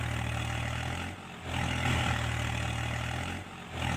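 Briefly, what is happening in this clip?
Heavy tractor engine sound running under load, a low rumble that swells and drops with several short breaks.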